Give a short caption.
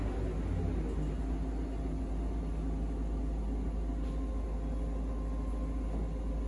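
ZiU-682V trolleybus in motion, heard on board: a steady rumble with the whine of its traction motor and running gear.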